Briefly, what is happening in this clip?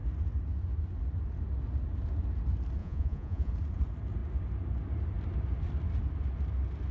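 Cabin noise of an Airbus A380-800 on its landing rollout: a loud, steady low rumble from the wheels on the runway and the engines, heard through the fuselage.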